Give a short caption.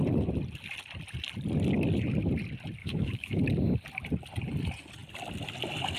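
Sea water splashing and trickling against a small wooden paddle boat as it is paddled along.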